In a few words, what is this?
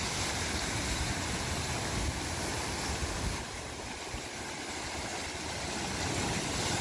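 ocean waves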